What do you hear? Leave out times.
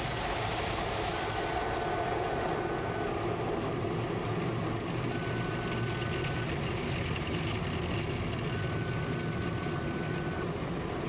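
Automatic car-wash brushes and water spray beating on the car's body and windscreen, heard inside the cabin as a steady rushing and rumbling.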